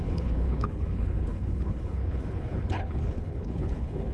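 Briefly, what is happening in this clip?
Jeep driving along a rough dirt trail: a steady low engine and tyre rumble with a faint engine tone that wavers slightly in pitch, and scattered clicks and knocks over the bumps.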